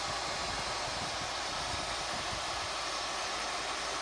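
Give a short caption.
Drill press running steadily, its bit boring holes into a heavy-truck brake lining block.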